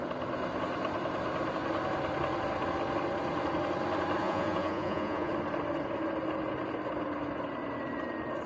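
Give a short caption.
Sur-Ron electric dirt bike under way.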